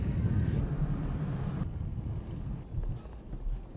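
Wind buffeting and rumble on a GoPro Hero 5 Black's microphone while mountain biking, easing off about two seconds in.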